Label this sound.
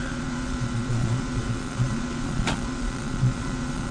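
electrical hum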